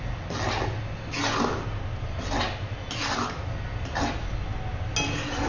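Metal spatula scraping and stirring through thick, cooking lemon pickle in a metal kadhai: about six rasping strokes, roughly one a second.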